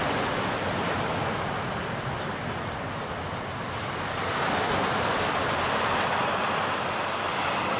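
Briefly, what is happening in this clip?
Sea waves washing on a rocky shore: a steady surf hiss that surges louder every so often as a wave comes in.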